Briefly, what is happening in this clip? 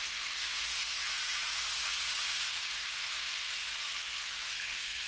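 Floured chicken pieces frying in shallow grease in a cast iron skillet.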